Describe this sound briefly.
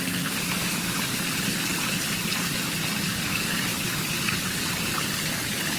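Hot tub jets churning the water: a steady rush of bubbling water.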